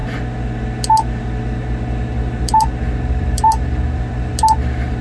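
Yaesu FTDX10 transceiver's touchscreen keypad beeping at each key press as a frequency is keyed in. There are five short, mid-pitched beeps, each with a light tap, about a second apart with a longer pause after the second.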